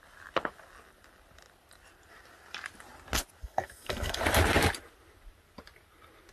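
Handling and scuffing noises from someone moving among loose rock: a couple of faint clicks, a sharp knock about three seconds in, then about a second of rustling scraping.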